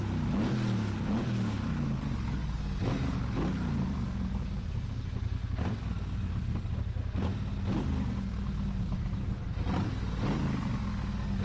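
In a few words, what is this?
motorcycle engine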